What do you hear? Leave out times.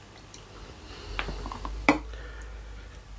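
Carling lager poured from a can into a glass.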